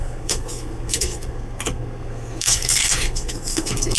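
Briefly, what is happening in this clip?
Trading cards being handled and shuffled by hand, soft flicks and taps of cardstock.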